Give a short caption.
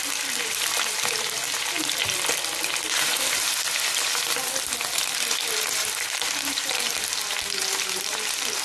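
Chicken drumsticks frying in hot oil in a stainless steel pan.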